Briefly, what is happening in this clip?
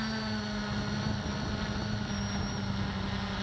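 The four motors and propellers of a Q450 quadcopter in flight, heard from the camera on board: a steady whining hum whose pitch wavers slightly as the throttle changes.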